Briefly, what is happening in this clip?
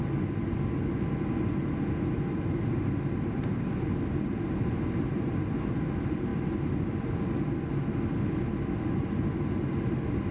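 Steady cabin noise inside a Boeing 737-800 airliner: a deep, even rumble of airflow and its CFM56 engines, with a few faint steady hums above it, unchanging throughout.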